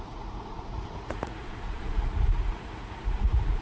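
Steady background noise of a recording room: an even hiss with low rumbles, and two faint clicks about one and a half seconds in.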